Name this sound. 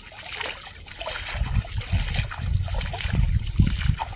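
water splashing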